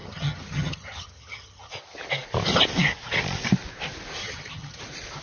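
Japanese Spitz running up close through long meadow grass, the grass rustling, with short quick breaths that come about four a second and get louder from about halfway through as the dog reaches the microphone.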